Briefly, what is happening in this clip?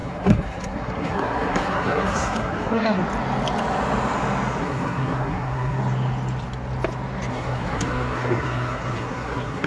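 Handling of a foam takeout container and a plastic takeout bag.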